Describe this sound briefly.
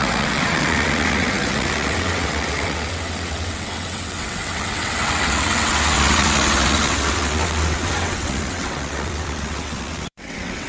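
Heavy diesel trucks driving past one after another, each one's engine rumble and tyre noise swelling and fading as it goes by, over steady road traffic.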